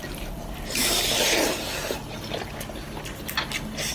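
Close-up eating sounds: instant ramen noodles slurped in one long hiss about a second in, then chewing with a few small wet clicks near the end.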